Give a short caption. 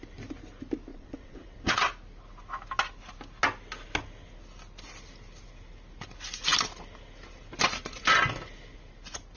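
Handling noise from a small metal tin with a foam lining.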